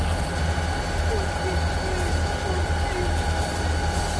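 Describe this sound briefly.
An engine idling, heard from inside a car: a steady low drone with a constant higher hum over it.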